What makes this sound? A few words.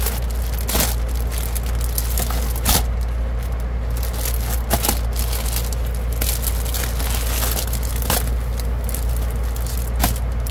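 plastic packaging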